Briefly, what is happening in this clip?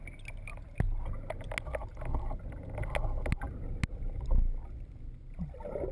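Underwater sound picked up by a diving camera: a fluctuating low rumble of water moving past the housing, with a handful of sharp clicks and knocks scattered through.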